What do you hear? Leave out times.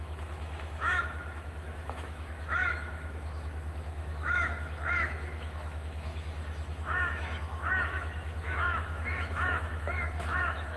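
A crow cawing: short harsh calls in runs of two to four and some single calls.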